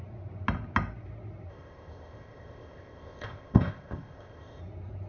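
Sharp knocks of a bowl against hard kitchenware: two close together about half a second in, then three more between about three and three and a half seconds in, as the emptied pouring bowl is tapped on the glass baking dish and set down. A steady low hum runs underneath.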